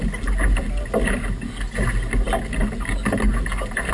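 Choppy river water slapping and knocking against a small motorboat's hull, over an uneven low rumble.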